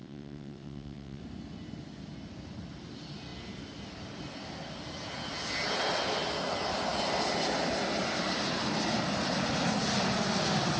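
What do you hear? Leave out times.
Boeing 737-200's Pratt & Whitney JT8D turbofans at takeoff power.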